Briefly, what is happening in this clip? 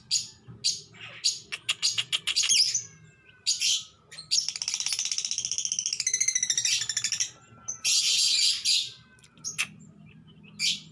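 Female Fischer's lovebird giving a long series of short, shrill chirps in quick runs with brief pauses.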